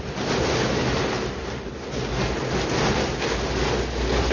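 Tussar silk saree rustling and swishing as it is unfolded and lifted by hand, a soft uneven fabric noise that swells and fades with her movements.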